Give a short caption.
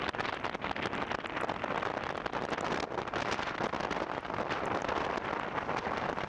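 Wind buffeting the camera's microphone at motorway speed: a loud, steady rushing noise full of rapid flutters, over the road noise of a vehicle in traffic on a wet road.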